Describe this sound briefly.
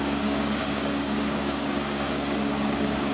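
RNZAF AgustaWestland A109 helicopter running steadily on the ground before takeoff: its twin turbines and rotor make a constant whine with a hum, unchanging throughout.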